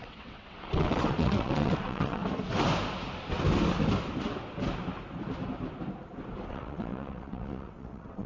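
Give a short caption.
Thunder rolling in a thunderstorm.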